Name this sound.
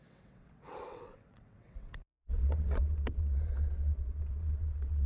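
wind noise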